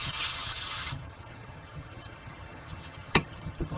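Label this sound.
airbrush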